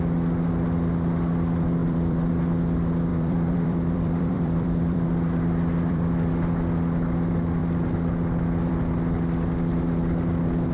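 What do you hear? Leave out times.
Motorcycle engine running at a steady cruising speed under heavy wind rush over the mounted camera.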